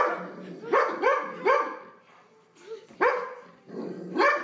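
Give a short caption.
Golden retriever barking in short, sharp barks, about ten of them.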